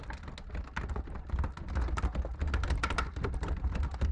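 Freshly landed small tuna thrashing on the wooden deck of a boat, their tails slapping rapidly and irregularly, busiest in the second half, over a steady low rumble.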